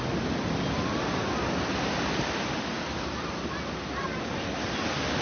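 Black Sea surf washing onto a sand beach, a continuous rushing noise that swells a little near the end.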